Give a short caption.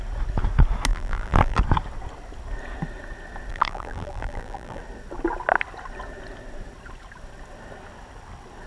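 Muffled water sounds heard through a GoPro's waterproof housing as it goes underwater.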